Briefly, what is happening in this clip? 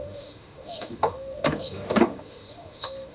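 Birds chirping steadily in the background.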